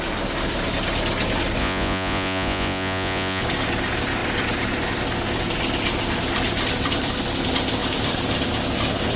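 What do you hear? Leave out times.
Tractor engine running steadily as it drives a multi-crop grain cleaner, with the cleaner's elevator, fan and shaking sieves rattling and whirring as grain runs through.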